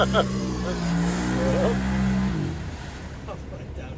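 An off-road vehicle's engine held at steady revs, then dropping back about two and a half seconds in. A man laughs at the start.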